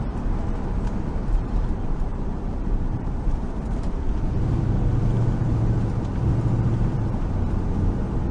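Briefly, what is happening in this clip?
1970 Chevrolet Monte Carlo's V8 engine running while the car is driven, heard from inside the cabin over steady road and wind noise.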